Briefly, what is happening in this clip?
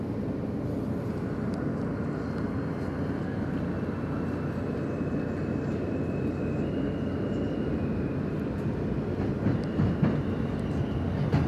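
An R160 subway train heard from inside the car while running at speed: a steady rumble of wheels on rail.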